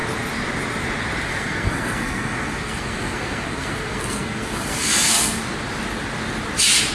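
Railway station platform ambience: a steady rumble, with short hissing bursts about five and seven seconds in.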